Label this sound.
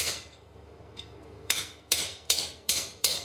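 hammer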